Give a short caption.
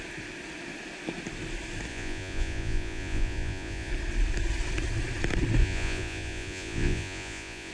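Whitewater rapids rushing and splashing around a kayak's hull.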